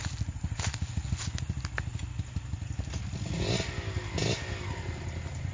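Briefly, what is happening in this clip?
Off-road motorcycle engine running at low revs, a rapid steady chugging of firing pulses.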